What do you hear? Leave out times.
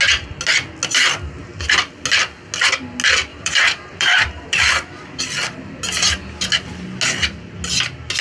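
Metal spatula scraping and stirring corned beef and egg in a frying pan.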